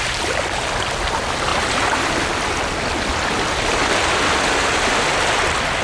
后沃海濱公園, Beigan Township - Waves and tides
Sound of the waves, Small beach, Tide
Zoom H6 +Rode NT4